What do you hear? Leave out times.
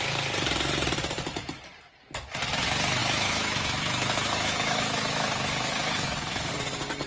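Loud, steady, rapid mechanical rattle from a machine.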